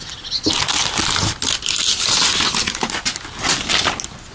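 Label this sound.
plastic sheet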